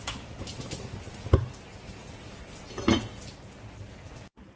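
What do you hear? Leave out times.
Spatula stirring and scraping grated radish in an enamelled pot, with a few sharp knocks of the spatula and pot.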